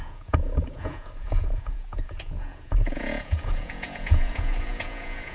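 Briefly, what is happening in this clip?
Dirt bike engine revving up and down as the rider works the throttle, with frequent knocks and rattles from bumps.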